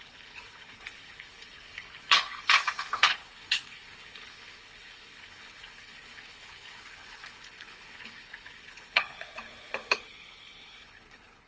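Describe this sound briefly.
Soup bubbling and crackling in a pot on a gas burner, with a few sharp clinks of a metal spoon against the pot as the surface is skimmed.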